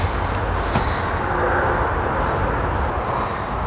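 Steady outdoor background noise: a low rumble with an even hiss above it, with no distinct knocks or calls.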